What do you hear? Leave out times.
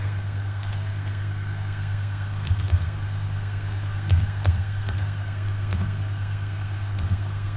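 Computer keyboard keys tapped in short, irregular runs as a number is typed in, over a steady low hum.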